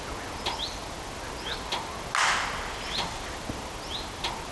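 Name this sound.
hand clap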